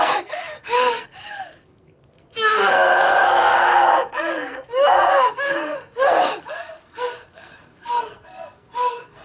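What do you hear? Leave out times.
A woman in labour gasping, panting and crying out in pain.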